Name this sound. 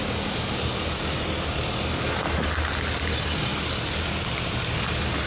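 ambient noise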